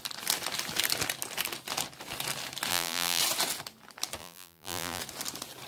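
Clear plastic cellophane sleeve crinkling and crackling as hands open it and slide a card out, with a short lull about four and a half seconds in.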